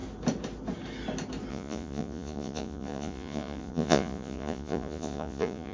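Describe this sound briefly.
Scattered light clicks and taps of screws and hardware being handled while an electrical breaker panel's front cover is fastened.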